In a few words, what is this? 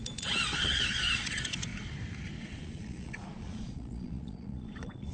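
clothing rustle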